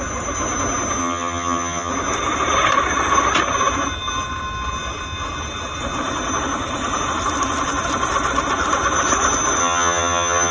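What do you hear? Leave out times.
High whine of an electric RC rock crawler's Castle 2280kv Slate brushless motor and geared drivetrain (transmission, transfer case and portal axles) as it crawls over rocks, rising and easing with the throttle.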